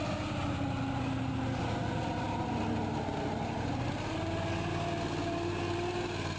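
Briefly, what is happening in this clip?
Small engine of a TerraTrac Wildcat tracked ATV running steadily.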